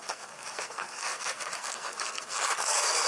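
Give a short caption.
A sheet of paper being sliced by the edge of a Smith & Wesson SW3B M9 bayonet.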